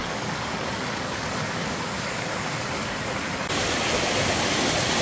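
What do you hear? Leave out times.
Mountain waterfall rushing steadily into its plunge pool.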